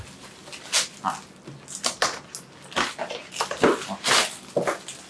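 Plastic shrink-wrap crinkling and a cardboard box being handled and pulled open, in irregular rustles and knocks.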